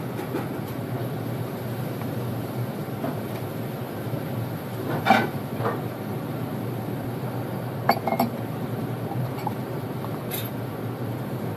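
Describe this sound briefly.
Tableware clinking at a restaurant table, chopsticks and dishes knocking a few times.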